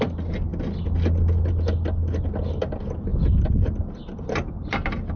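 Hand ratchet wrench clicking and metal tool clinks as small 10 mm bolts are undone under the hood, in many irregular sharp clicks. A low steady hum runs beneath for about the first half.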